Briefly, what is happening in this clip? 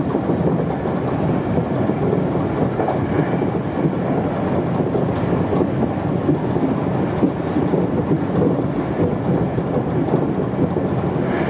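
Sanyo Electric Railway 5000 series electric train running at speed, heard from just behind the driver's cab: a steady noise of wheels on rail, with a clickety-clack over the track.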